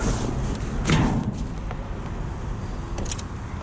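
Wind rumbling on the microphone while a flat-screen TV is handled against the metal rim of a dumpster: a brief rush of noise about a second in and a few sharp clicks near the end.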